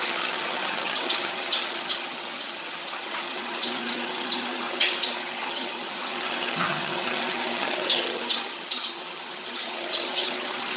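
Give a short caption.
Shower running steadily, water spraying and splattering, with many sharp splats and a low steady hum underneath.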